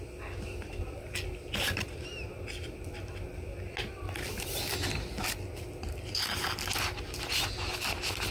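Clear plastic nine-pocket binder sleeves crinkling in scattered bursts as baseball cards are slid into the pockets and the pages are handled. There is one sharp click about halfway through.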